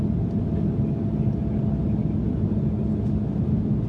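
Steady cabin noise of an Embraer 175 jet in flight: a low drone from its two underwing GE CF34 turbofan engines and the rushing airflow, with a thin steady hum above it, heard from a window seat near the wing.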